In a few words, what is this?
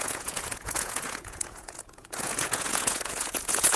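noodle packet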